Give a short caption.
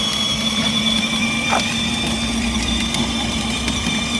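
Electric drive motors and gearbox of a battery-powered ride-on toy Audi R8 Spyder whining as it drives.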